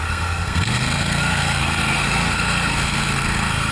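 ATV engine idling, then revved up sharply about half a second in and held at higher revs while the machine churns through deep muddy water.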